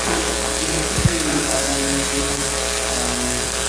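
A faint, distant voice speaking off-microphone, over a steady electrical hum made of many even tones.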